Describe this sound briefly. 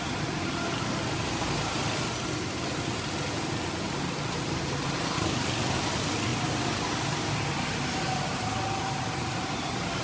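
Several go-kart engines running together as the karts circle the slick track, a steady drone.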